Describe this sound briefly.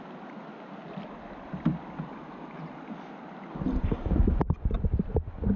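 Water rushing steadily over rocks in a shallow, fast stream.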